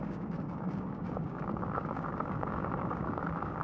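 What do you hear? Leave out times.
Dog sled running over packed snow behind a husky team: a steady rumble and scrape from the runners, with wind on the microphone.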